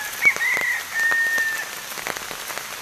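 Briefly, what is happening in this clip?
Steady rain falling on a paved road and roadside vegetation, with many individual drops ticking through the hiss.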